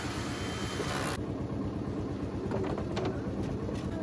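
Engine of a red site machine idling steadily close by. A hiss runs through the first second or so, and a few light knocks come about three seconds in as a mortar board is set down on its metal stand.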